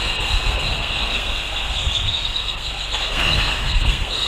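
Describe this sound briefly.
Wind buffeting the microphone in uneven gusts, with a steady high-pitched whine.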